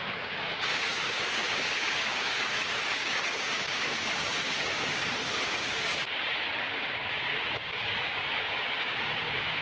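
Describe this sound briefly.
Cyclone storm wind: a loud, steady rush through trees, with gusts buffeting the microphone in low rumbling swells.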